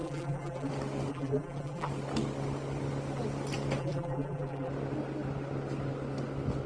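Plastic toy dollhouse pieces clicking and tapping as they are fitted together by hand, with a few sharp clicks about two and a half and four seconds in. Under them a steady low electric hum runs throughout.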